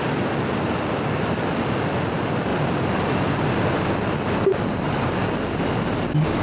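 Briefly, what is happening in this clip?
Steady rush of wind on a helmet-mounted camera microphone while riding a motorcycle at highway speed.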